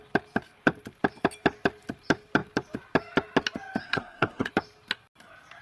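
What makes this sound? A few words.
knife chopping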